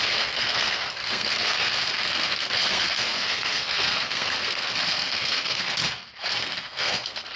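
Thin plastic mattress wrapping crinkling and rustling loudly as it is handled and pulled off a new mattress. The crinkling runs on without a break, then comes in short bursts near the end.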